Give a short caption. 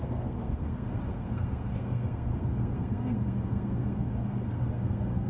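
Steady road and engine noise inside a moving car's cabin, a continuous low hum.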